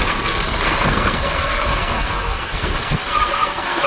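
Stock Sur-Ron electric dirt bike ridden down a rough dirt trail: wind buffeting the helmet microphone and the tyres and suspension rumbling and rattling over rocks and ruts. A faint electric motor whine comes and goes over it.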